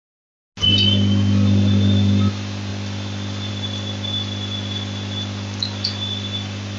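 A low, steady electrical hum with a faint high whine over it. It starts after about a second of dead silence and drops to a lower level about two and a half seconds in.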